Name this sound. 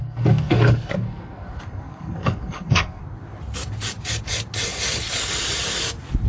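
aerosol spray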